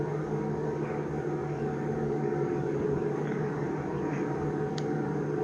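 Steady machinery hum with several level tones held together, and a brief high click about four and a half seconds in.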